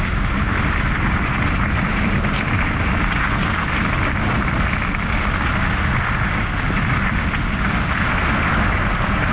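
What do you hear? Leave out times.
Steady rushing wind noise on the microphone with rolling tyre noise, from a bicycle being ridden along a trail.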